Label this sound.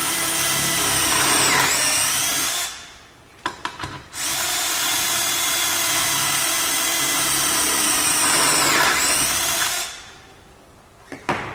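cordless drill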